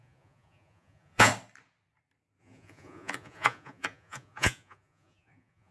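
A single shot from an EDgun Lelya 2.0 .22 PCP air rifle, a sharp crack about a second in. About two seconds later comes a quick run of around six sharp clicks and knocks.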